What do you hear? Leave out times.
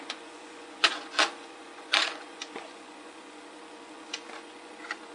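Metal tweezers clicking and scraping inside a computer's DVD drive slot, fishing for a stuck match.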